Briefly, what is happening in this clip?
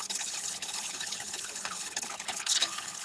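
Wire whisk beating eggs and milk in a stainless steel bowl: a rapid, steady clicking and scraping of the metal wires against the bowl.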